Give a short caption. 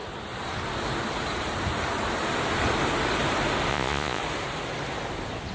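Ocean surf: waves breaking and washing up a sandy beach.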